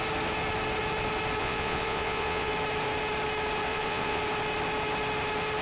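Align T-Rex 500 electric RC helicopter heard from a camera mounted on the model: its brushless motor and gear drive whine at a steady pitch over a dense rush of rotor and air noise. The sound is loud enough to overload the recording throughout.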